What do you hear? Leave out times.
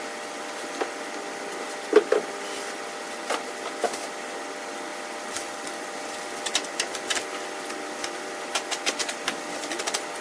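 Plastic stretch wrap crinkling and crackling as foam packing blocks are handled and unwrapped: irregular sharp crackles.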